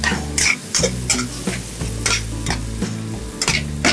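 Spatula stirring and scraping a thick tomato, onion and garlic masala in a kadai, in about ten irregular strokes, roughly two a second, with the masala sizzling softly as it cooks down.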